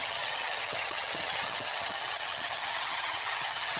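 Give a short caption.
Battery-powered electric olive harvester on a pole running steadily while its head thrashes through the olive branches, with many scattered sharp clicks throughout.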